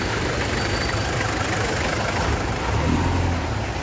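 Street traffic: vehicle engines running close by, with a deeper engine hum swelling for about half a second some three seconds in.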